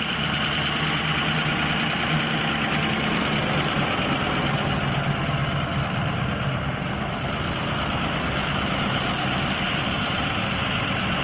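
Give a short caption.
A 2005 Ford F550's 6.0L V8 turbo diesel engine running steadily at idle.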